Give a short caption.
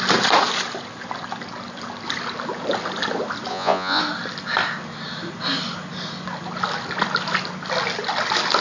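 Pool water splashing as a swimmer in a mermaid-tail monofin kicks along the surface.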